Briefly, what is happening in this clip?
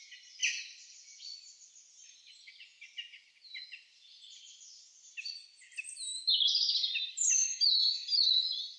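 Songbirds singing in separate high phrases of chirps and trills, with quiet gaps between.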